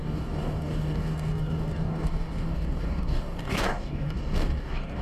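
A car driving on a wet road, with steady engine and tyre noise heard from inside the cabin. About four seconds in comes a loud bang as the unlatched hood flies up against the windshield, followed by a second, lighter knock.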